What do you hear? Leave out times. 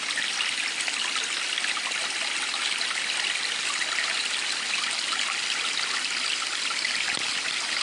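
Low, steady rushing of flowing water, like a small stream.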